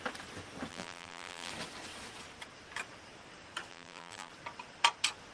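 Light clicks and taps of a mosquito-coil box being handled, its mesh insert and lid knocking together. Two sharper clicks come close together near the end, over a steady background hiss.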